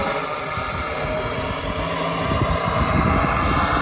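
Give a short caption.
Quadcopter's electric motors and propellers whining in flight, several tones drifting up and down in pitch as it flies under an automatic return-to-launch failsafe.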